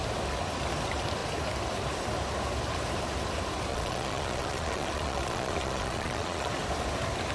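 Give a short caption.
River water spilling over a low concrete weir and churning in the white water below, a steady rushing.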